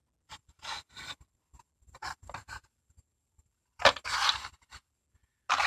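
Cardboard-and-plastic blister-pack cards handled and slid on a wooden table: a run of short scrapes and rustles, then a louder rustle about three and a half seconds in.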